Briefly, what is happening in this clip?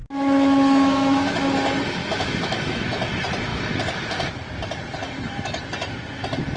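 Sachkhand Express passenger train.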